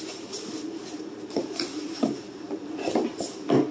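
Scissors snipping and scraping at the packing tape of a cardboard box, with the rustle of the box being handled: a few scattered clicks, the loudest a sharp knock about three and a half seconds in.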